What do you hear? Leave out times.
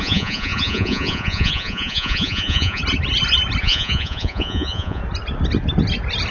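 A flock of small songbirds chirping and twittering, many short calls overlapping without pause, over a steady low rumble.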